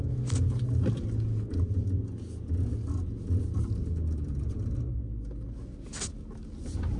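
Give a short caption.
A four-wheel-drive vehicle's engine running steadily under load while climbing an off-road track.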